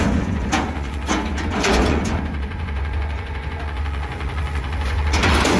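Peterbilt 320 front-loader garbage truck's diesel engine running while its Amrep hydraulic arms lower an emptied steel dumpster from overhead. Metal knocks from the container and forks about a half and one and a half seconds in, and a louder metal clank near the end as the dumpster comes down.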